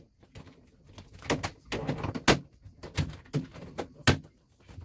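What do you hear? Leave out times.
Glossy black vinyl wrap film crackling and rustling as it is gripped, pulled and stretched by hand.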